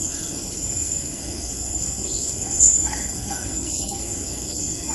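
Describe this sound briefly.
Rooster crowing.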